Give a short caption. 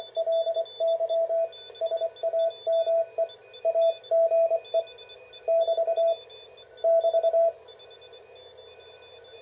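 Morse code (CW) signal coming out of a Ten-Tec T-Kit 1056 direct-conversion receiver's speaker: a steady tone keyed on and off in dots and dashes over band hiss. Fainter, higher-pitched CW stations key at the same time.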